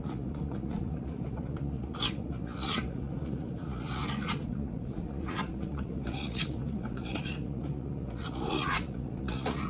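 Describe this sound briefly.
White plastic fork scraping, stirring and spearing spinach salad in a plastic bowl, in short irregular strokes, with chewing between bites. A steady low hum runs underneath.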